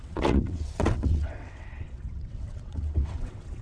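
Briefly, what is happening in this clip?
Wind buffeting the microphone in a steady low rumble aboard a canoe on a choppy lake.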